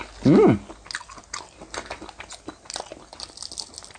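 Close-miked chewing of firm, chewy river prawn claw meat, with small wet mouth clicks. About half a second in comes a short hummed "mm" that rises then falls in pitch, the loudest sound here, and a sharp click comes near the end.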